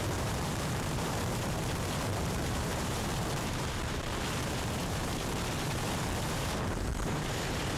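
Loud, steady rush of wind buffeting the microphone of a camera on a motorcycle at freeway speed, with the bike's engine and road noise mixed in. It stays close to full scale, verging on distortion.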